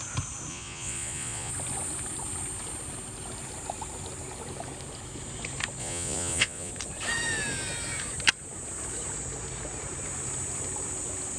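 Outdoor ambience on a fishing boat on a river: a steady low hum with water trickling, and a steady high buzz throughout. Near the middle come two sharp clicks about two seconds apart, with a falling whistle between them.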